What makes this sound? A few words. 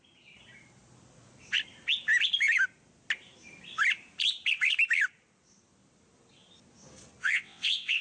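bulbul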